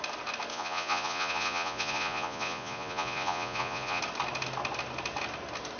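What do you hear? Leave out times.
Phillips screwdriver driving screws into the Toyota Camry's plastic master window switch panel: a run of rapid small clicks and ticks.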